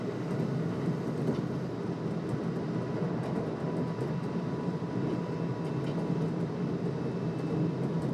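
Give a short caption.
Kintetsu 1259 series electric train running between stations, heard from inside the car: a steady rumble of wheels on rail.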